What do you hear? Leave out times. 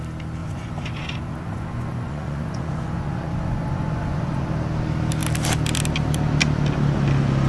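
A low engine drone grows steadily louder as a motor approaches. Light clicks and ticks of fishing tackle being handled come and go over it.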